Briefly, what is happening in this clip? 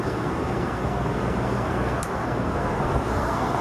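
Diesel locomotive engine running under the steady rumble of a passing passenger train.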